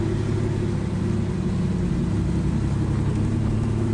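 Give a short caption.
Car engine and road noise heard from inside the cabin while driving, the engine note shifting in pitch a few times.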